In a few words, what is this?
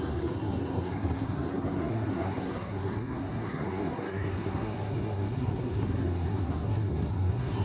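race car engine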